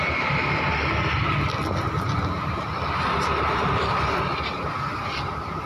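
Steady rumble of road traffic with a faint held hum, and a few faint clicks.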